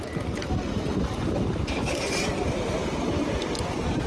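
Wind buffeting the microphone over steady outdoor ambience, with a brief rustle about two seconds in.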